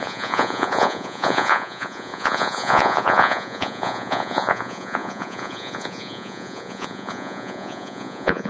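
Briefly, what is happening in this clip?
Paper rustling and crackling as a sheet is handled and turned over.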